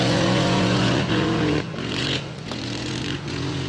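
Honda Foreman Rubicon 500 ATV's single-cylinder engine pulling away under throttle, its note fading as the quad drives off, with the level dropping in a few steps.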